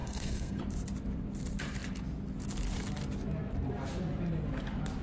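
Plastic shrink wrap on a cardboard product box being cut and peeled, crinkling, with scattered sharp clicks and scrapes at irregular intervals.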